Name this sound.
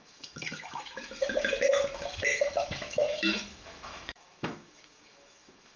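wine pouring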